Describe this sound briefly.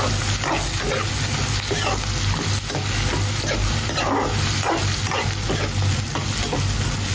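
Sliced onions and bay leaves sizzling in hot oil in an iron kadai, with a steel spoon scraping and stirring against the pan.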